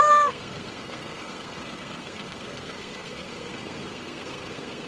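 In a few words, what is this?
cat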